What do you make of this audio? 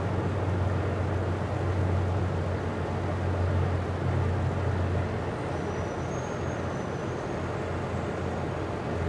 Scary Machine Startup
The roar of a industrial rooftop ventilator coming to life (starts at 00:10). It is a large and scary whirring, mechanical, grinding sound.
Used in Episode 10, "Decoherence" of the Genius-podcast audio drama, and used to be the sound of the Thames Flood Gate being deployed.
scary, factory, IGNITION, air-conditioner, start, machinery, machine, large, outdoor, motor, industrial, ventilator, mechanical, engine, grinding, noise